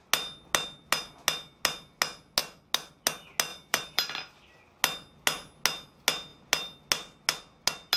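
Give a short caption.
Hand hammer striking hot steel on an anvil.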